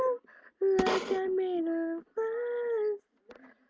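A girl singing unaccompanied: a held note ends just after the start, then two short sung phrases follow, with a short breathy hiss about a second in.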